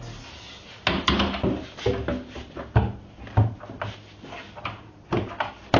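A shop vac and a plastic cyclone bucket being set into a plywood cart: a string of knocks and clunks of plastic and wood, the sharpest about a second in and near the end.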